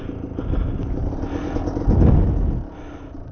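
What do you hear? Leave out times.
Kawasaki KDX 200 two-stroke dirt bike engine running close to the rider's helmet as the bike picks its way over rough, rocky ground.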